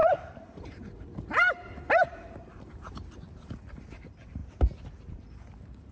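Staffordshire bull terrier barking four times in two quick pairs, each bark rising then falling in pitch. A single dull thump follows about four and a half seconds in.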